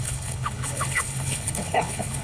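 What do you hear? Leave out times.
Black Patta Kondai chickens clucking and calling softly while foraging.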